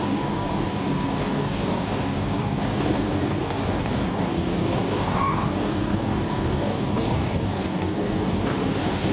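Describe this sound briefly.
Heavy scrapyard machinery running steadily under load while it breaks up an old truck body.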